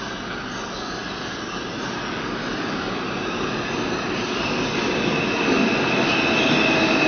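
Subway train running through the tunnel, growing steadily louder, with a high, steady steel-wheel squeal coming in about halfway through.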